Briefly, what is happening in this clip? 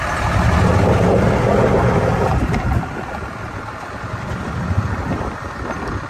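A vehicle engine running steadily.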